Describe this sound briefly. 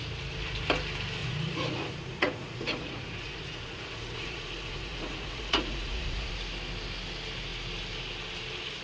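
Ground pork sizzling in hot oil in a metal wok as it sautés with garlic and onion, with a metal spoon scraping and clinking against the pan as it is stirred.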